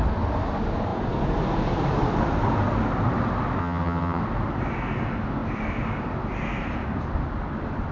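A crow cawing three times in quick succession about five seconds in, over the steady rumble of street traffic with a car driving past.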